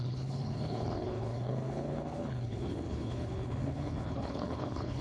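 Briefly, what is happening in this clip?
Loud car engines accelerating away one after another.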